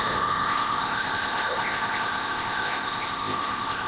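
Steady mechanical hum with a few high, level whining tones over a constant hiss.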